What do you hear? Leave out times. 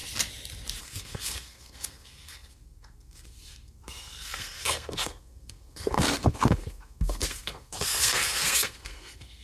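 Square colored origami paper rustling and crinkling as hands fold and crease it, in irregular bursts with several louder crackles.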